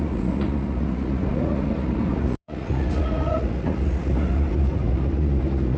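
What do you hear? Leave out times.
Argo Cheribon passenger train running along the track, a steady rumble of wheels and coach with faint brief squeals.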